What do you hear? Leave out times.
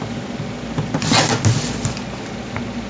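A plastic ruler and a pencil handled on paper.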